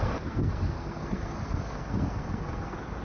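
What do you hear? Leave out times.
Motorway traffic, with a lorry and cars driving past as a low rumble.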